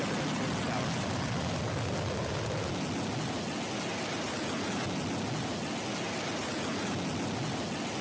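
New Shepard rocket's BE-3 engine exhaust during liftoff and climb, heard as a steady, even rushing noise with no pitch.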